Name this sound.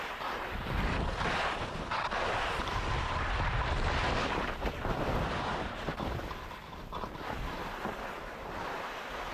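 wind noise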